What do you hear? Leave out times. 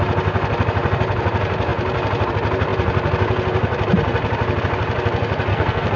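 Small fishing boat's engine running steadily while trolling, an even drone with a steady hum.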